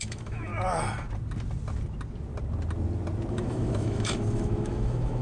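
BMW E36 M3's S52 straight-six running while the car drives at road speed, heard from inside the cabin as a steady low drone with road noise. The drone grows a little louder and fuller about halfway through.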